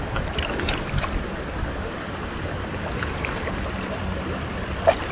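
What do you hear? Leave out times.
Steady rush of flowing stream water, with scattered light clicks and taps.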